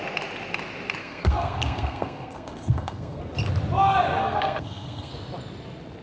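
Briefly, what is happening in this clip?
Table tennis rallies: the ball clicking sharply off the bats and the table, in short irregular runs. Between strokes, short pitched squeaks that rise and fall, the players' shoes skidding on the court floor.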